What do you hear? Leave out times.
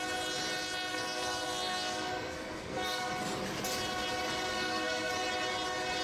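EMD SD40-2 diesel locomotive going by with its engine rumbling and a bell ringing in a steady rhythm.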